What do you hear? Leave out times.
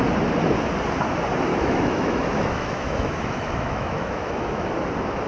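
Whitewater rapids rushing steadily around an inflatable raft.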